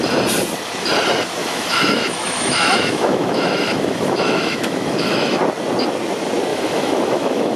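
A heavy vehicle's backup alarm beeping steadily, a little faster than once a second, and stopping about six seconds in. Under it is the continuous running of the diesel engines of an asphalt paver and a dump truck working at close range.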